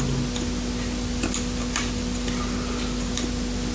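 X-Acto hobby knife blade scraping moulded detail off a soft plastic model part: a few faint, sharp ticks as the blade catches, over a steady faint hum.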